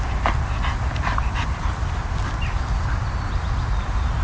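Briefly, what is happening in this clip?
A small dog whimpering and panting as it grips and tugs a tyre hanging on a rope.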